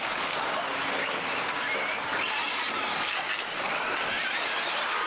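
Electric TLR 22T 1/10-scale stadium trucks running on a dirt track. Their motors whine up and down in pitch as the throttle comes on and off, several at once and overlapping, over a steady hiss.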